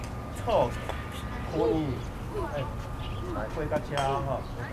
Houliao Elementary School, Fangyuan Township - Environmental sounds
Class voice, Aircraft flying through, Practice playing croquet, Birdsong, Distant machine noise, Zoom H6